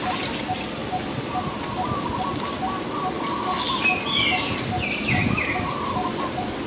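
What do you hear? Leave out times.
Forest ambience with birds calling.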